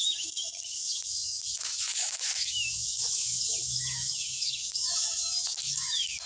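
Outdoor ambience of birds chirping over a steady high-pitched hiss, with scattered clicks. It cuts off abruptly about six seconds in.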